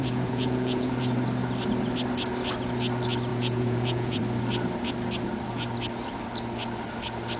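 A bird chirping in short, high notes two or three times a second, over a steady low hum.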